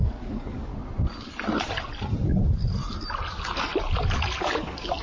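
Water splashing and trickling beside a fishing raft while a trout is landed, with scattered knocks and low rumbles.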